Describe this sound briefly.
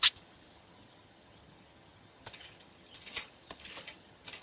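Oriental magpie-robins in and on a wire trap cage.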